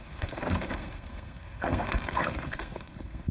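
A small dead ash tree, rotten from ash dieback, being pushed over, its wood and roots cracking and snapping as they tear out of the soil. There is one sharp crack about three-quarters of half a second in, then a quick run of cracks and snaps a little past the middle, the loudest of them about two seconds in.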